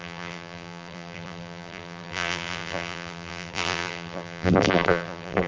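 Paper wrapping rustling in several short bursts as a gift is pulled from its bag, starting about two seconds in and loudest about four and a half seconds in.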